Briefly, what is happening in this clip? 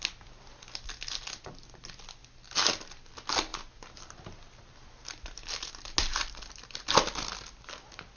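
Foil trading card packs crinkling and tearing as they are handled and ripped open by hand, in irregular bursts.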